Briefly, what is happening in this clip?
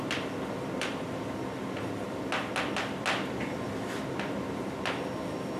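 Chalk tapping and clicking on a blackboard while words are written: a series of short, sharp taps at irregular spacing, over a steady low room hum.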